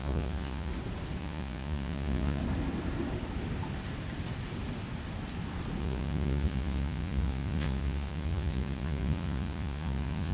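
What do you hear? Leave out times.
Thunderstorm at night: steady rain, with rolling thunder that swells and fades several times.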